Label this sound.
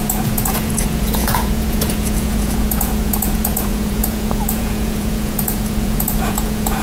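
computer mouse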